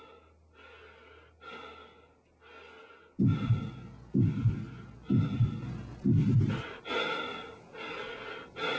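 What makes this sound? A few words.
breathing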